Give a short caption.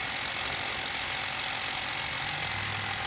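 Hammer drill boring into concrete, running steadily.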